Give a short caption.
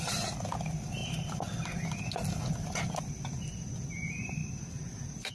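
A wooden spoon stirring and scraping thick rice in an aluminium camping pot.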